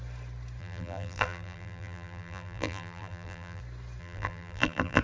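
Wooden spatula knocking against a metal wok while stirring a stir fry: a couple of single knocks, then a quick run of sharp knocks near the end, about five a second. A steady low hum sits underneath.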